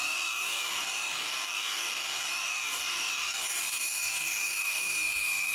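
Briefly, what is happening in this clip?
Dremel rotary tool with a cutoff wheel cutting into the plastic motor arm of a DJI FPV drone: a high motor whine with a hiss of cutting noise, its pitch sagging and wavering under load.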